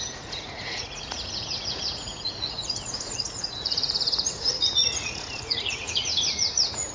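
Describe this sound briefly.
Several songbirds singing at once in a morning chorus of overlapping chirps, whistles and rapid trills.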